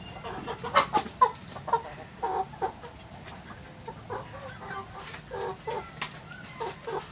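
Chickens clucking in short repeated calls, with a couple of sharp knocks about a second in.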